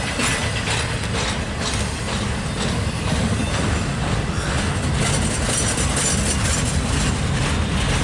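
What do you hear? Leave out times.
Double-stack intermodal freight cars rolling past close by: a steady low rumble of steel wheels on rail.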